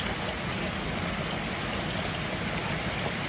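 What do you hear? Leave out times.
Rain falling steadily on a street, an even hiss with a low rumble underneath.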